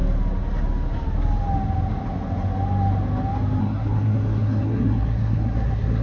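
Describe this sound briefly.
KiHa 350 diesel railcar's engine running as it rolls slowly toward a station.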